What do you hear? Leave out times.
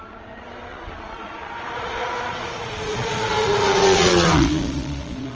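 A racing superbike approaching at full throttle.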